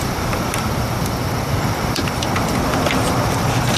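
A few small, sharp clicks from hands working a thin wire with a small metal pick, one much louder about two seconds in, over a faint low hum.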